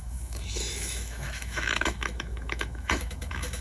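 Hands handling the paper pages of an open book: scattered light clicks and taps, with a sharper tick just after three seconds in.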